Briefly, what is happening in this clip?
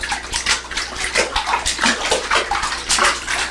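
Bath water splashing and sloshing in a tub as a small child plays in it, in a quick irregular series of splashes.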